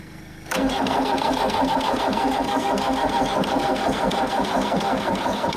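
Arnoux tractor's diesel engine, preheated on its glow plugs, starting suddenly about half a second in and then running steadily with an even beat.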